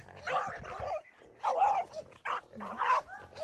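French bulldog barking and yipping repeatedly at a hog, about six short barks spaced half a second to a second apart.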